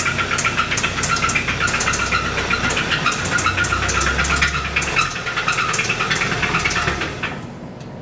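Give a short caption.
2015 Kia Sorento's 2.4-litre four-cylinder direct-injection engine running with a rapid knocking, the sign of a bad rod knock in the failed engine.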